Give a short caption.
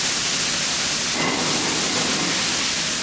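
Mushrooms sizzling in a hot sauté pan.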